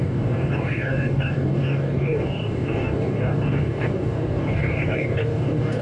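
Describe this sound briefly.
Steady drone of a pickup truck's engine and tyres inside the cab while climbing a long hill, with bursts of indistinct, thin-sounding talk like two-way radio chatter coming and going throughout.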